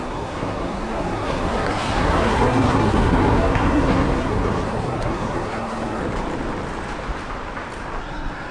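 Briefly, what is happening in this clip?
A small van driving slowly past on cobblestones.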